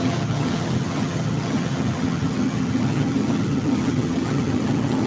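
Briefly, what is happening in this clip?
Rush of waves and wind on the microphone as a Sea Ray 420 Sundancer cruiser runs through the surf.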